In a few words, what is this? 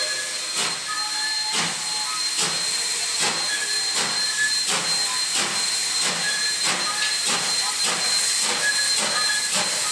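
steam locomotive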